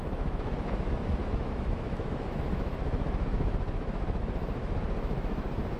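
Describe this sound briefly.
Many ceiling fans running at once: a steady rush of moving air.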